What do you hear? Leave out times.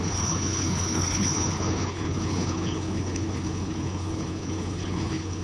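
Steady background hum and hiss of room tone.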